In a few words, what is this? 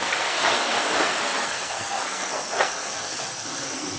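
water splash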